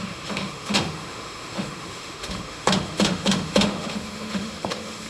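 Wooden spatula scraping and knocking against an enamelled pot while ground turkey is stirred and broken up as it browns, over a light sizzle. The sharp knocks come singly about a second in, then four in quick succession around three seconds in, with a steady low hum underneath.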